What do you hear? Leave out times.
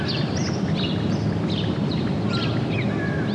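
Birds chirping and calling over a steady outdoor background noise.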